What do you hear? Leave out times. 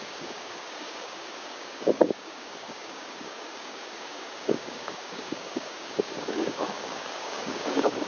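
Steady wind noise on the microphone, with a few brief faint sounds scattered through it.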